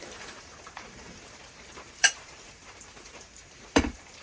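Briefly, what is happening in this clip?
Spoons clinking and scraping against metal serving plates during a meal.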